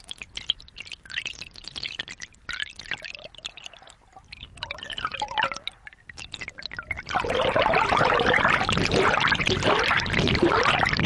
Ústí nad Labem-město, Czech Republic - bilina
tak tiekla bilina
Ústí nad Labem-Ústí nad Labem-město, Czech Republic, 6 March 2013